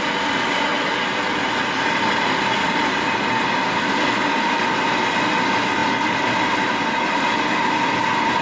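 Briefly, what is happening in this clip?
Steam locomotive (LMS Jubilee 45596 Bahamas) standing in steam, giving a steady hiss with a few held tones in it and no beat of exhaust.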